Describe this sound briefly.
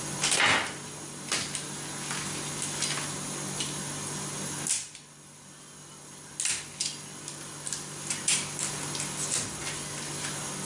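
Handling noises on a steel workbench: a coil of heavy rubber cable being picked up, moved and set down, with scattered knocks, clicks and rustles.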